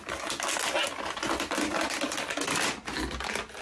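Plastic bottles and packets being rummaged through in a cardboard box: a dense run of rapid clicks and rattles as the containers knock together, thinning out after about three seconds.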